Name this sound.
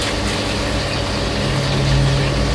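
hum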